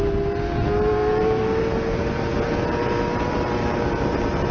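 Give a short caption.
600cc superbike engine running hard at racing speed, over a steady rush of wind noise.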